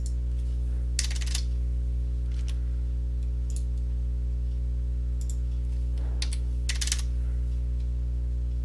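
A handful of scattered computer keyboard and mouse clicks, some in quick little clusters, over a steady low electrical hum.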